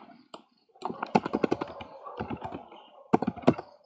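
Typing on a computer keyboard: a quick run of keystrokes about half a second in, a few scattered presses, then two sharper key presses near the end as a search is entered.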